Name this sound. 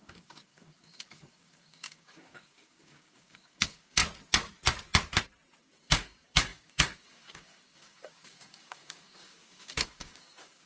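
knocks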